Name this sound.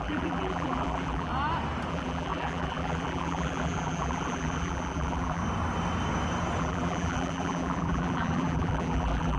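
traffic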